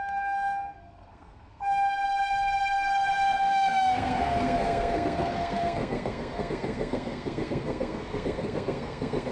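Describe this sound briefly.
WAP-4 electric locomotive sounding its horn in three blasts, the last and longest dropping in pitch as the engine passes at speed.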